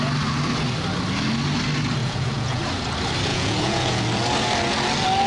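Big engines of lifted mud-bog trucks running loud, the engine note climbing and dropping repeatedly as they rev.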